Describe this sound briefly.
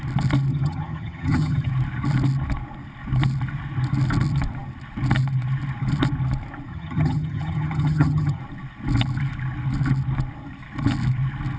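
Water rushing along the hull of a racing rowing shell (a men's pair) under way, heard from a mount on its bow deck.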